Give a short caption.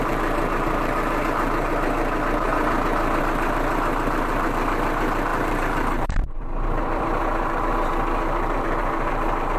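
Tümosan tractor's diesel engine idling steadily, heard from inside the cab, just after a cold start in snowy weather, at about 830 rpm.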